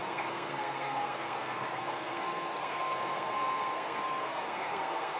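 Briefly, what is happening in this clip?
HO-scale model diesel locomotives' DCC sound decoders playing a steady EMD diesel engine sound through their small on-board speakers, with a held whine over it.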